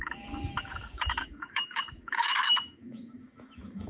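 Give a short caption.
Farmyard animals calling, with scattered light clicks and knocks.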